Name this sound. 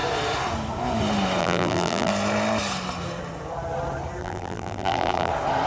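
race truck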